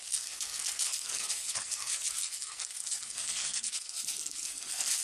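Puppies scuffling and wrestling on gravel: a continuous scatter of short crunches and scrapes from paws and bodies on the stones.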